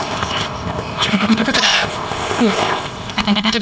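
Pygmy goats bleating: two quavering bleats of about a second each, one starting just over a second in and one near the end, with shorter falling calls between them.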